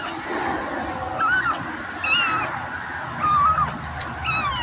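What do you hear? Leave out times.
Tiny 16-day-old kittens mewing over and over.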